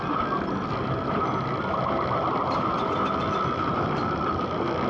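Continuous clatter of many vintage electromechanical pinball machines in play: relays, score reels and chimes clicking and ringing over one another, with a steady ringing tone running through the din.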